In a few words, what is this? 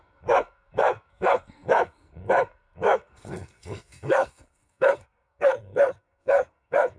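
dog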